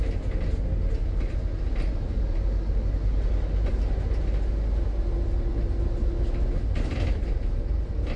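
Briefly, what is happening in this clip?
Scania N230 bus's five-cylinder diesel engine running under way, a steady low drone whose note shifts up and down as it pulls and eases, with frequent short rattles and creaks from the bus body.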